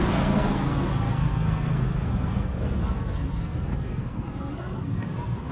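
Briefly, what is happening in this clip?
Street traffic: motorcycle engines running and passing on a cobblestone street, with people's voices in the background.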